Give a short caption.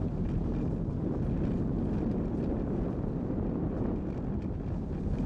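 A car driving steadily along a gravel track: a constant low rumble of engine and tyres on loose gravel, mixed with wind noise on the microphone.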